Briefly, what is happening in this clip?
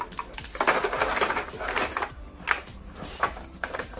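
Clear plastic packaging and a cardboard box handled by hand: irregular crinkling and rustling, broken by scattered clicks and knocks.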